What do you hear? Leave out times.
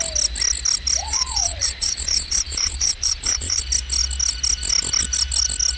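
Crickets chirping in a fast, steady pulse over a low hum.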